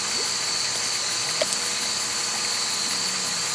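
Steady chorus of crickets trilling in a continuous high band, with a faint low hum that slowly rises and falls in pitch underneath.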